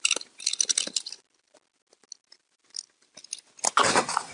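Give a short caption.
Freshly sharpened Felco No. 8 pruning shears: faint small metallic clicks as the parts are fitted back together.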